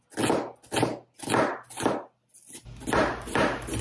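Knife slicing a red onion on a cutting board: about seven even chops, roughly two a second, with a short pause midway.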